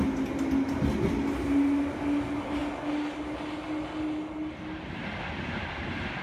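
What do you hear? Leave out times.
London Underground 1972 Stock tube train pulling out, its traction motor whine rising in pitch over heavy wheel rumble.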